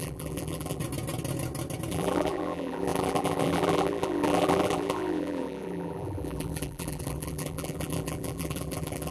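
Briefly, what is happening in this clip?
Mariner Magnum 225 EFI outboard, a 3.0-litre V6 two-stroke, idling out of the water on a garden-hose flush attachment.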